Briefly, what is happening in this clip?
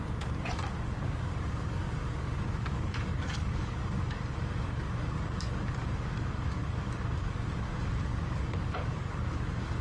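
Scattered light clicks and snaps of plastic door trim on a 1999 Ford Ranger door being handled and worked loose, about ten in all, over a steady low rumble.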